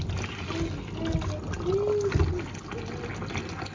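Tap water running into a bowl of peeled potatoes in a sink, with hands swishing and rubbing the potatoes in the water.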